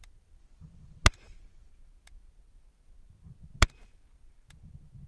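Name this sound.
rifle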